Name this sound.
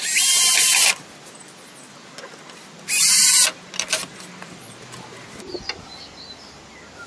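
cordless drill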